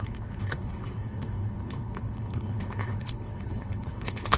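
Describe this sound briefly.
Scattered small plastic clicks and taps from hands handling an opened Alba portable cassette player's case, batteries and tape mechanism, over a faint steady hum.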